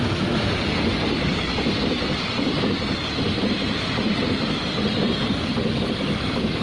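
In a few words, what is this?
freight train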